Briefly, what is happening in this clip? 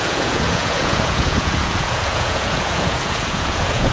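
Fast, shallow mountain stream rushing over rocks: a loud, steady rush of water with a low rumble.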